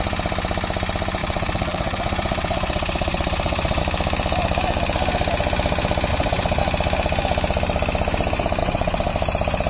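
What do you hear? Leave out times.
Fishing boat's diesel outboard engine running at idle with a fast, even knocking beat, over the wash of breaking surf.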